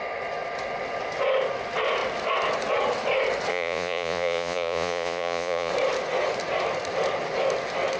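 O-gauge model steam locomotive (MTH Railking J3a Hudson) with its onboard sound system chuffing as the train pulls away. The chuffs start about one and a half seconds in and quicken to about three a second.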